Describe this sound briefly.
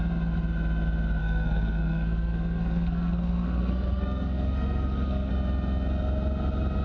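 Massey Ferguson 1020 compact tractor's diesel engine running under load while its front-mounted snowblower throws snow, heard from inside the cab.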